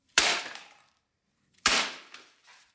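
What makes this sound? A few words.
sledgehammer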